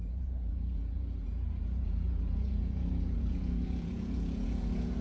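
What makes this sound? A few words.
rumble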